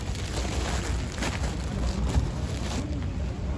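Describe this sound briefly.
Thin plastic bag crinkling and rustling as hands work a round flatbread out of it and break off a piece.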